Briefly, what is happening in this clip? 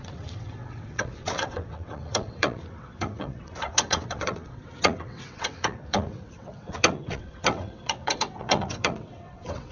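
Ratchet wrench clicking in short, uneven strokes as a bolt is turned.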